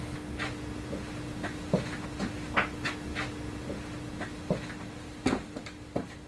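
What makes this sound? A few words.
room tone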